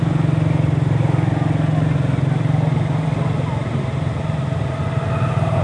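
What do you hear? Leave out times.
A motor vehicle's engine running steadily with a low hum.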